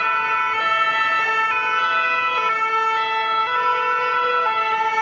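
Two-tone emergency vehicle siren, the French ambulance style, alternating between a high and a low note about once a second.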